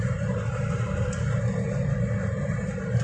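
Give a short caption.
Steady rumble and hiss of a saucepan of water at a full boil on a gas burner as spaghetti cooks in it.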